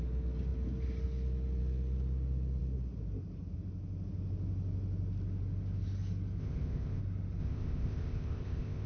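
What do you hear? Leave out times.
MAZ-226.069 bus's engine and drivetrain heard from inside the cabin while driving: a steady low drone with a faint whine that rises slowly while the bus pulls.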